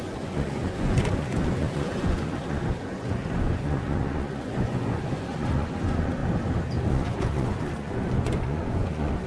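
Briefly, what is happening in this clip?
A car driving on asphalt, heard from inside the cabin: a loud, steady low rumble of tyres and engine, with a few faint ticks.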